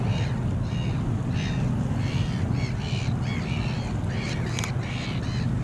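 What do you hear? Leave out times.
Birds calling over and over in short, quick calls, over the steady low rumble of a distant jet airliner on its takeoff roll.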